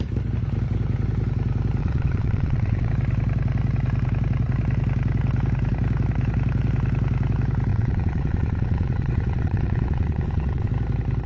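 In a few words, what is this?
motorcycle engine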